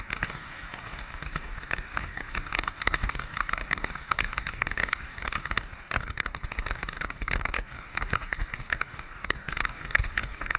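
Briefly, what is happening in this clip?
Mountain bike ridden fast over rough ground: a constant clatter of knocks and rattles from the bike over a steady rumble of tyre and wind noise.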